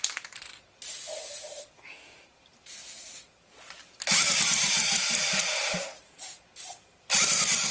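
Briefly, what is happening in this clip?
A short hiss from an aerosol spray can.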